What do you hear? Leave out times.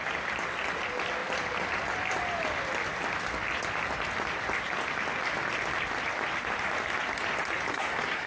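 Audience applauding.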